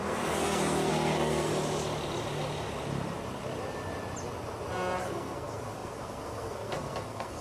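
Intercity coach's diesel engine idling with a steady low hum that swells louder about a second in, and a short horn toot about five seconds in.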